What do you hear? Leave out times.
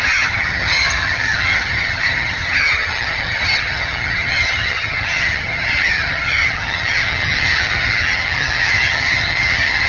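Nesting colony of black-headed gulls calling: a continuous din of many harsh, overlapping short calls.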